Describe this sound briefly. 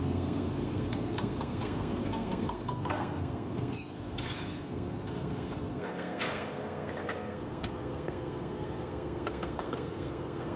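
Steady workshop machinery noise with a hum, with scattered metal clinks and knocks as steel motorcycle muffler parts are handled and pushed together by hand. The background changes abruptly a few times.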